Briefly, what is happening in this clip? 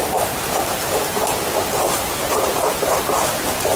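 Felt-tip marker writing letters on paper: faint, irregular scratching strokes.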